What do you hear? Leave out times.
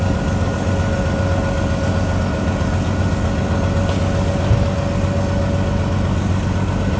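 Diesel tipper dump truck's engine running steadily.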